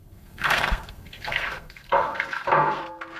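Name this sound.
cough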